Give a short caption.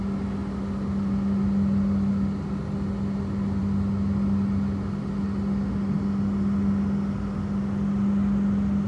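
Tram running along the street, heard from inside.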